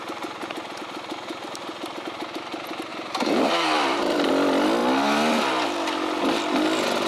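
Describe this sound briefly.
Beta X-Trainer two-stroke dirt bike engine running at steady low revs.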